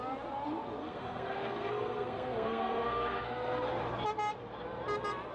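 2022 Formula 1 car's 1.6-litre turbocharged V6 hybrid engine running at speed through the corners, its pitch rising and falling. Three short sharp bursts in the last two seconds.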